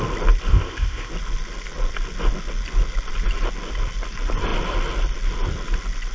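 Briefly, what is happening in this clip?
Rustling and irregular thumps of someone moving on foot through wet grass and thornbush, with wind and handling rumble on the microphone.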